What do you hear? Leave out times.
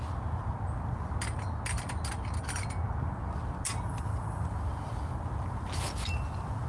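Metal clinks and clanks as the ring is settled onto a burning wood-pellet gasification camping stove and a lidded camping pot is set on top of it, over a steady low rumble.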